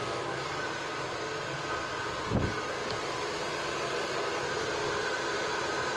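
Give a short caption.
Handheld hair dryer blowing steadily on high, its motor giving a faint steady whine, as long hair is blow-dried and brushed straight.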